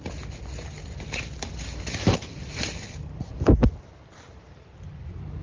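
A brown tabby cat rubbing against the camera: rustling of fur brushing over the microphone, then two sharp knocks in quick succession about three and a half seconds in.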